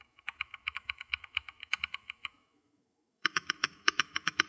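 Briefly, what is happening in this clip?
Typing on an EPOMAKER TH80 SE gasket-mounted, foam-dampened mechanical keyboard with pre-lubed Epomaker Flamingo linear switches.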